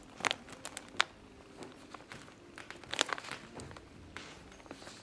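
Newspaper crinkling and rustling under a Chihuahua puppy's paws and nose as it walks and sniffs about on it: scattered sharp crackles, with a quick cluster about three seconds in.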